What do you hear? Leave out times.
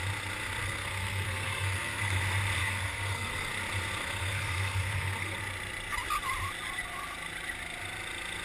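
Racing kart engine running under the driver, heard from a camera on the kart, its note swelling and easing and gliding up and down in pitch as the kart accelerates down the straights and lifts for the corners.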